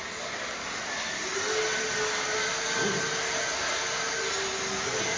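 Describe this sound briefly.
Tracked bomb-disposal robot (NIC Instruments RAV) driving under remote control.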